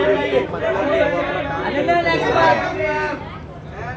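Several people talking over one another in overlapping chatter, dying down about three and a half seconds in.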